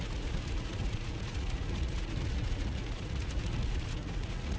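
Heavy rain hitting the windshield and body of a moving car, heard from inside the cabin as a steady hiss of many small ticks over a loud low rumble of road and wind noise.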